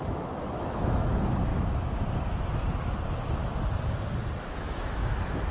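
Wind buffeting the microphone over the rush of breaking surf, a steady roar that grows louder about half a second in.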